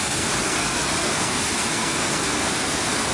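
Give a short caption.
Wide river waterfall pouring into its churning plunge pool: a loud, steady rush of falling water.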